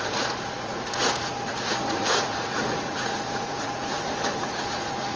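Filter cloth rustling and brushing against a filter-press chamber plate as it is pushed through the plate's centre hole, in about four short swishes. A steady faint hum runs underneath.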